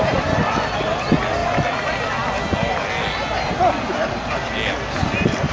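Several people chatting at once, overlapping voices with no single clear speaker, and occasional low thumps.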